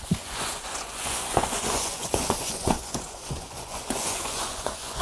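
Scattered light knocks, taps and rustles of a large cardboard box being handled and lifted, a dozen or so irregular knocks with no steady rhythm.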